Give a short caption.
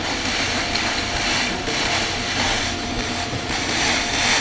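200 W pulsed laser cleaning machine ablating body putty off a car panel: a steady rough hiss with fine ticks as the beam scans.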